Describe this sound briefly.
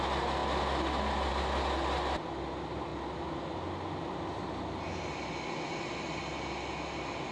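Underfloor diesel engines of JNR KiHa 40-series railcars idling close by: a steady hum with a held mid-pitched tone.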